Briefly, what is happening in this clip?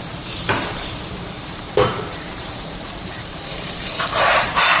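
Tomato-onion masala sizzling steadily in a non-stick kadhai while a steel spoon scrapes and clinks against the pan, with short clattering knocks now and then.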